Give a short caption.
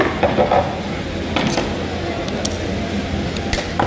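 Irregular light metallic clicks and clinks of an Allen key and tools on the metal parts of a Jack A4 lockstitch sewing machine's thread-trimmer knife mechanism as it is adjusted.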